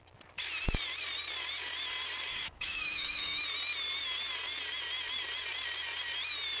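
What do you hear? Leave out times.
Metal lathe running while a cutting tool machines the bore of a part held in a four-jaw chuck.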